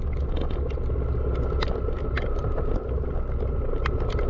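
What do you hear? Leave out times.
Honda Africa Twin CRF1000 DCT's parallel-twin engine running steadily while the motorcycle is ridden over a rough off-road track, under a heavy low rumble with scattered sharp clicks and knocks.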